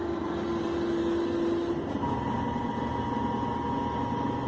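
Syil C6-B mini CNC lathe running with its chuck spinning, a steady mechanical whir with a motor whine. About two seconds in, a lower steady hum stops and a higher-pitched whine takes over.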